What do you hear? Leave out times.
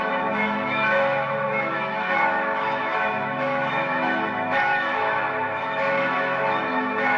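Five swinging church bells of St. Ottilien Archabbey (bells 2, 4, 5, 6 and 8, tuned a°, c♯′, e′, f♯′ and a′) ringing together in a continuous full peal. The clapper strikes overlap with no pause, over a dense, lasting hum of bell tones.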